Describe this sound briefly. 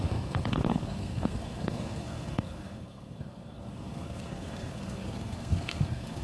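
Water trickling over pebbles in a shallow indoor stream, a steady wash.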